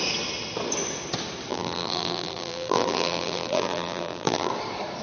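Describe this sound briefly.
Tennis balls being hit with rackets and bouncing on an indoor hard court: a series of sharp knocks, irregularly spaced, each ringing briefly in the large hall.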